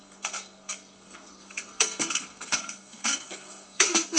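Aluminium pressure cooker being closed: sharp metal clinks and clacks of the lid against the pot rim as it is fitted and twisted shut, with a few light taps first and a quick cluster of knocks in the second half.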